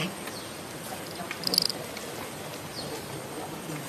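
Outdoor ambience of faint insects and other small animal sounds, with a brief high chirp a little under two seconds in.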